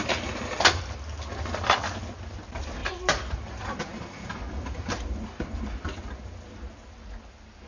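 Stunt scooter clattering on brick paving and concrete: a scattering of sharp knocks as the deck and wheels hit the ground, over a low steady rumble. The knocks thin out and get fainter towards the end.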